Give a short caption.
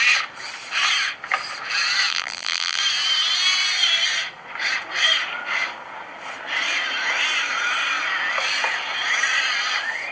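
Losi Micro 4x4 Trekker micro RC truck's electric motor and geared drivetrain whining in repeated stop-start bursts as the throttle is worked on and off, the pitch wavering up and down.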